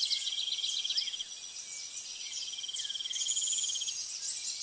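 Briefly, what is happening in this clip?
Insect chorus.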